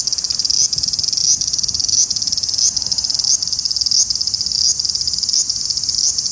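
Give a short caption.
Large brown cicada (aburazemi, Graptopsaltria nigrofuscata) singing.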